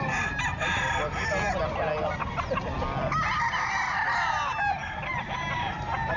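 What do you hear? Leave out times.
Many roosters crowing and clucking at once, their calls overlapping without pause over a steady low rumble.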